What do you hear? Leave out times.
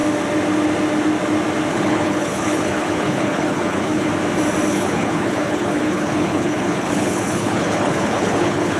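ÖBB class 1116 Taurus electric locomotive at an underground platform, running with a steady rumble and hum.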